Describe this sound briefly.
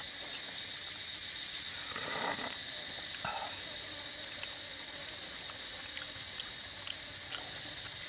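A person eating curry.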